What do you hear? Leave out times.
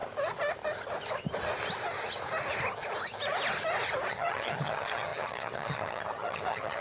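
A litter of 15-day-old guinea pig pups making many short, high squeaks that overlap in a busy, steady stream.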